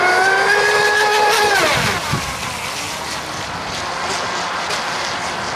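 Radio-controlled racing boat's motor whining at high speed, the pitch climbing for about two seconds, then falling sharply about one and a half seconds in. After that the motor is fainter and steadier.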